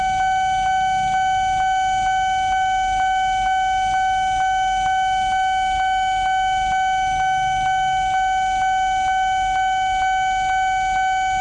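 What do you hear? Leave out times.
Railway level-crossing warning bell sounding continuously: one steady ringing tone, pulsing in evenly repeating strokes, the signal that a train is approaching and the barriers are down.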